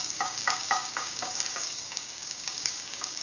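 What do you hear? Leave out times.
Chopped garlic and green chillies sizzling lightly in a little oil in a nonstick frying pan, stirred with a wooden spatula that knocks and scrapes against the pan in irregular clicks.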